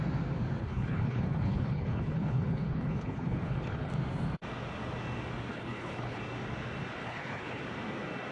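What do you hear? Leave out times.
Airbus A320-family twin-jet airliner climbing out after takeoff: a loud jet roar with a whining tone that slowly falls in pitch as it passes over and away, the low rumble swelling.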